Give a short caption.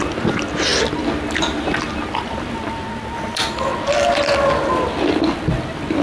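Close-miked eating: chewing throughout.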